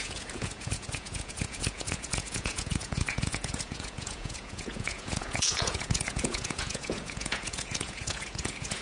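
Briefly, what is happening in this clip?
Hands rubbing together and moving close to the microphone: brief rasping rubs.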